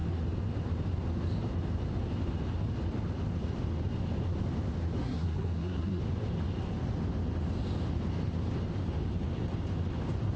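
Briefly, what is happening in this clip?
Cabin noise inside a Shinkansen bullet train running at speed: a steady low rumble of wheels and airflow, with a few faint brief hisses.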